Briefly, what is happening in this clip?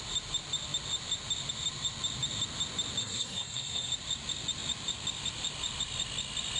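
Insects chirping in dense summer vegetation.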